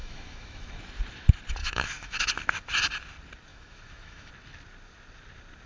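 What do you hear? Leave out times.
Handling noise from a handheld GoPro action camera being moved about and held out of a car window: a few sharp knocks.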